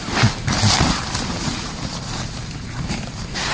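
Soft rustling and scuffing of tent nylon and a sleeping mat as a person shifts while sitting in a tent doorway, in a few short bouts with a longer one near the end.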